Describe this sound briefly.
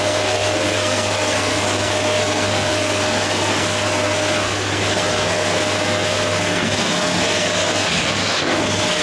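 Electrolux canister vacuum cleaner running steadily, a constant motor whine under a rushing hiss of suction. The hiss brightens and wavers as the hose nozzle is worked along the wooden floor, with a few short knocks.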